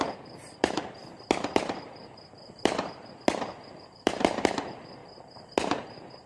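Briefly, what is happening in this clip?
Fireworks exploding: about nine sharp bangs at irregular intervals, some in quick pairs.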